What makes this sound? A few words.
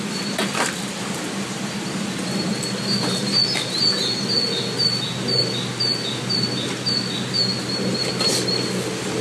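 songbird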